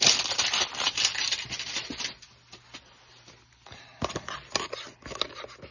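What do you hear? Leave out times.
Cardboard hanger box of baseball cards being torn open by hand: irregular tearing, scraping and crinkling.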